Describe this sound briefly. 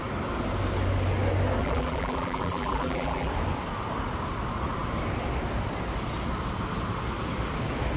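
Road traffic running by on a city street, steady.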